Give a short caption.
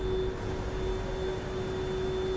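A steady hum at one pitch over a background hiss.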